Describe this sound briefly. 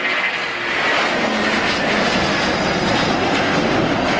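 Airbus A330-300 twin-engine jet airliner at takeoff power, lifting off and climbing out.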